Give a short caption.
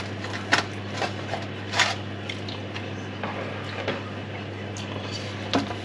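Metal spoon scooping and pressing soft mashed potato filling into baked potato skins on a metal baking tray.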